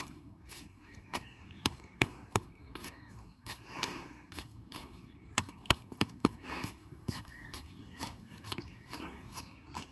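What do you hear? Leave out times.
Short-handled hand hoe chopping and scraping through dry, cracked, clumpy soil while weeding.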